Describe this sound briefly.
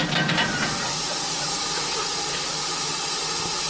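Steady hiss of steam escaping from GWR 94XX pannier tank locomotive No. 9466.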